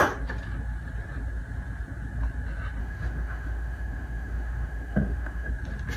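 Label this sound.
room tone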